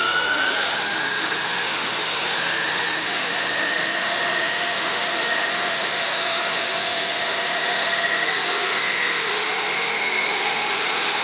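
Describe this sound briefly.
Electric 700-size RC scale helicopter running up on the ground.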